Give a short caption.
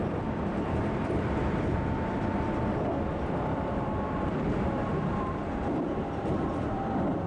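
Keisei 3700-series commuter train heard from inside the car: steady running noise of wheels on rail. Over it.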